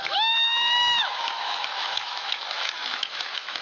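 Audience applauding and cheering, opening with one high, held whoop about a second long, then a steady run of clapping.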